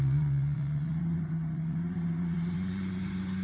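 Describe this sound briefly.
A 1989 Mitsubishi Pajero short-wheelbase 4WD driving across a grassy paddock.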